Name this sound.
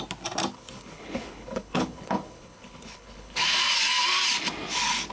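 electric screwdriver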